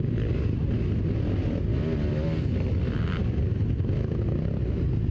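Several dirt bike engines running and revving together, a loud, dense low rumble with short rises in pitch near the middle.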